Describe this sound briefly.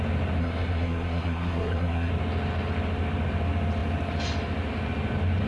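Steady low engine drone of the car ferry William Frankland running at its landing ramp.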